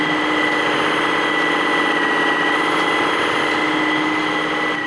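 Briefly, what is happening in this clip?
Dyson V12s Detect Slim cordless vacuum running with its Submarine wet roller head on a hard tiled floor.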